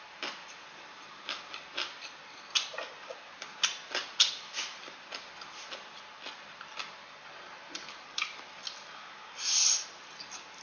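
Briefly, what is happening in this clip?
Close-miked eating sounds of a person slurping and chewing spicy fire noodles: many short wet mouth clicks and smacks.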